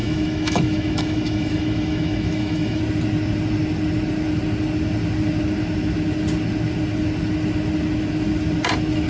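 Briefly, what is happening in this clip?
Steady machine hum with a constant low tone, with three short sharp clicks spread across it.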